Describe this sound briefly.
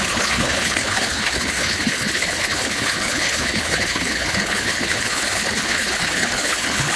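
Small fountain jets splashing steadily back into a shallow pool, a continuous rush of falling and splashing water.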